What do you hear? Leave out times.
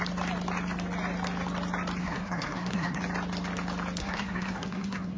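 Crowd applauding.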